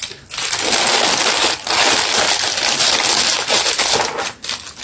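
Packaging of a paint-by-numbers kit rustling and crackling as it is handled, in fits and starts, with two brief pauses: one about half a second in and one shortly before the end.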